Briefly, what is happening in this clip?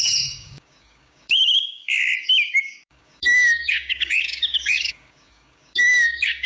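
Orange-headed thrush (anis merah) singing loud, varied whistled phrases with short pauses between them.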